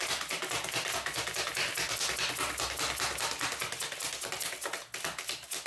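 A tarot deck being shuffled by hand: a rapid, unbroken run of card clicks, several a second.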